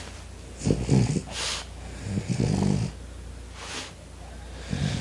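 French bulldog snoring: three rattly, snorting breaths about a second and a half apart, with softer hissing breaths between them.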